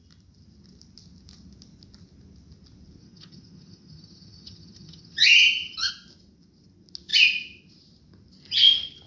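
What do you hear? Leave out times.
Cockatiels calling: loud, sharp chirps, each falling in pitch.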